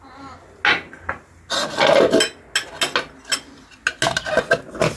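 A spoon and a ceramic bowl clinking and knocking against a glass jar, in a series of sharp clinks, then a plastic lid being fitted and twisted onto the jar near the end.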